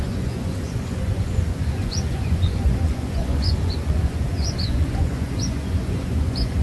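Red-whiskered bulbul nestlings begging at the nest with thin, high chirps, about a dozen short rising cheeps starting about one and a half seconds in, over a steady low rumble of background noise.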